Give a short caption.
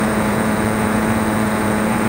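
Mini Talon FPV plane's electric pusher motor and propeller humming steadily in cruise, several held tones with no change in pitch.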